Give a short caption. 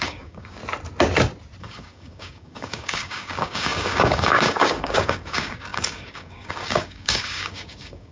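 Stickers being peeled off a paper sticker sheet and pressed onto a magazine page, the sheet rustling as it is handled: faint, irregular crinkling and tearing in a few short clusters.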